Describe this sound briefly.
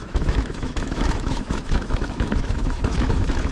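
Mountain bike riding fast down a rough dirt trail: wind buffeting the camera microphone.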